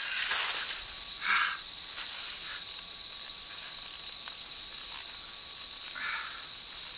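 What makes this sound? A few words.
crickets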